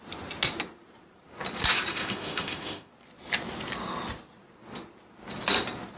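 Handling noise as unravelled paracord is laid out and straightened along a tape measure on a wooden tabletop: short bursts of rubbing and rustling, with a sharp tap about two seconds in and another near the end.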